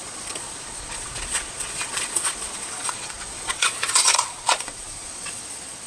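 A small metal tin being handled: light scattered ticks, then a quick cluster of sharp metallic clicks and taps about four seconds in.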